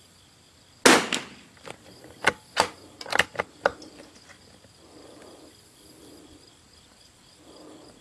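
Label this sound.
rifle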